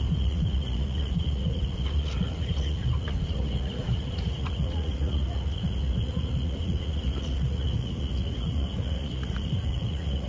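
Steady chorus of night insects such as crickets, one unbroken high-pitched trill, over a low rumble.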